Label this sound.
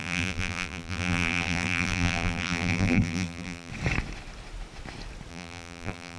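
handling noise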